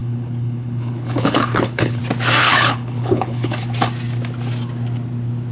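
A VHS cassette being slid out of its cardboard slipcase and handled. Several sharp plastic clicks and knocks, then a short rubbing scrape about halfway through, which is the loudest part, then a few lighter clicks.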